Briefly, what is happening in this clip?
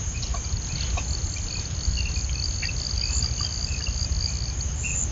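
Outdoor insect chorus with crickets.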